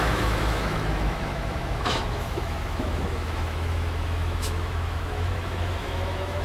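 Turbocharged Toyota Supra inline-six engine in a BMW E30 M3, with a large Garrett GTX42R turbo, idling with a steady, lumpy low running sound. Two sharp clicks come through, about two and four and a half seconds in.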